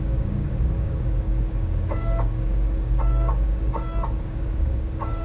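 Kudo3D Titan 1's Z-axis stepper motor whining through four short moves of the build plate, each a brief tone that sweeps up and back down. The moves are the plate's lift-and-lower cycles in the resin vat, and they play over a steady hum.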